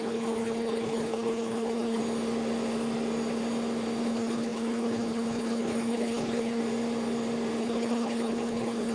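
Aérospatiale Gazelle helicopter's Turbomeca Astazou turboshaft engine running steadily after start-up, heard from the cockpit: a constant hum with its overtone over an even rushing noise, with no change in pitch.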